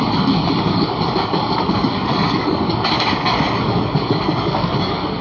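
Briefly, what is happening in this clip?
Steady rushing and rumbling of an express passenger train running at speed, heard from an open coach door with wind buffeting the microphone.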